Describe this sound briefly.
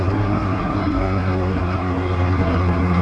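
Neoplan N4426/3 Centroliner double-decker's Mercedes-Benz OM 501 LA V6 diesel and Voith DIWA 864.3E automatic gearbox, heard close up at the gearbox hatch, pulling under load.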